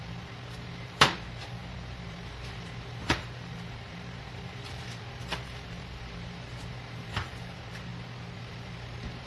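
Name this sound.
ring mold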